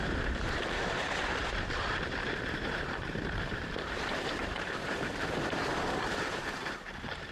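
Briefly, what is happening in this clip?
Wind buffeting the microphone of a moving skier, over the hiss and scrape of skis sliding on packed snow; the rumble swells and eases several times.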